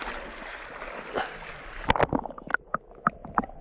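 Shallow, clear river water rippling over gravel, then splashing and gurgling as a hand scoops at it. About two seconds in the sound turns muffled, as if heard at or under the water surface, with a run of short sharp splashes.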